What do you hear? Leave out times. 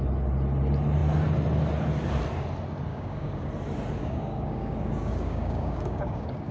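Lorry's diesel engine and road noise heard inside the cab as the truck drives.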